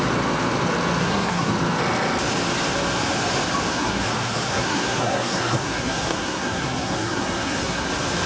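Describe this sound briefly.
Steady drone of a lake boat's engine under a constant rushing noise of wind and water.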